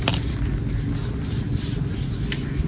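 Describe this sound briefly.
Thin plastic bag rustling with a few light clicks as a hand rummages in it for blue PVC pipe elbow fittings, over a steady low rumble.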